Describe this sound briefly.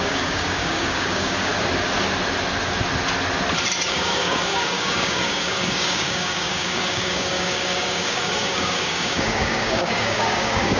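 Steady workshop noise: a machine-like hum and hiss with faint voices, changing abruptly several times.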